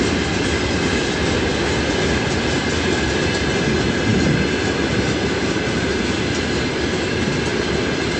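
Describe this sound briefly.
Freight wagons (tank cars and open gondola cars) rolling past close by.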